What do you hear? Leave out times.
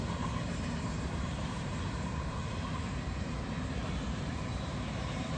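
Freight cars of a manifest train rolling steadily through a grade crossing: a loud, even rumble of steel wheels on the rails.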